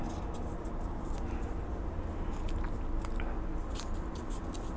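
Cardstock being folded and creased by hand along its score lines: scattered small paper crackles and ticks, over a steady low rumble.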